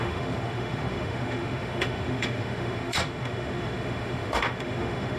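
A handheld can opener being worked on a metal can of peas, its cut lid coming free: a few sharp metallic clicks and clinks, two of them louder a little past the middle. Under it runs the steady hum of a countertop air fryer oven.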